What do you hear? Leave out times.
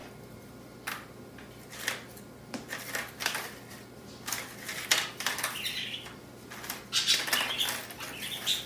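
Soda crackers being laid one by one onto a metal cookie tray: faint, irregular light taps and clicks, with bouts of rustling from the cracker sleeve, over a low steady hum.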